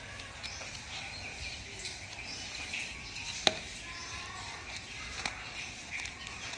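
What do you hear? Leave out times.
Baby monkey moving about and handling its toys on a woven mat: light rustles and taps.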